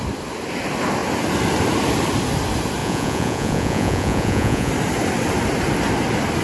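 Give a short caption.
Ocean surf breaking and washing up the beach, with wind buffeting the microphone.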